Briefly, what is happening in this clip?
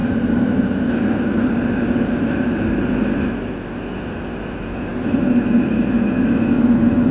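Steady roar of a wok stove running at full heat, with a faint whine on top.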